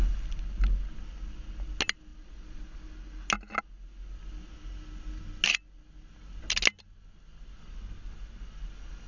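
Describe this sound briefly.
Subaru XV driving along a dirt track, heard from a camera mounted low by the front wheel: a steady heavy rumble of wind on the microphone and tyres on dirt.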